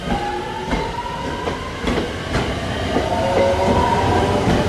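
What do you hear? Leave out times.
JR 209 series electric train's GTO-VVVF inverter whining in a stack of tones that climb in pitch in steps as the train pulls away and accelerates.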